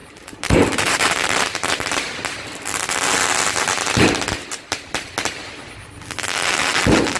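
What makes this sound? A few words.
firework cake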